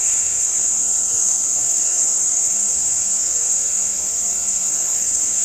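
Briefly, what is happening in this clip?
Wild nature ambience in cut-together beds: a rustling noise with a few chirps.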